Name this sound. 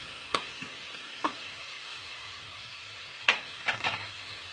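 frying pan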